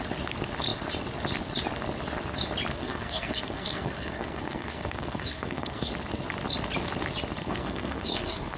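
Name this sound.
bird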